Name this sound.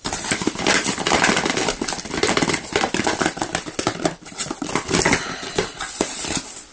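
packaging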